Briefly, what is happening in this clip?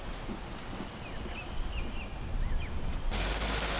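An SUV being driven off-road into the bush: its engine running with tyres rolling over rough ground and dry brush.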